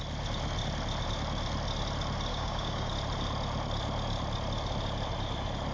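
An engine idling steadily, a low even rumble, with a steady high-pitched tone above it.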